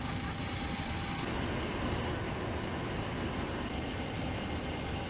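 Steady cockpit background noise of an airliner: a low rumble with a hiss over it. It shifts in tone about one and a half seconds in.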